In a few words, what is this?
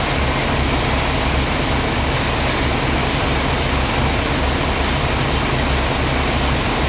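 bus engine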